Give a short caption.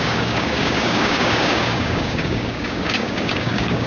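Steady wind on the microphone over the rush of sea water along the hull of a sailboat under way.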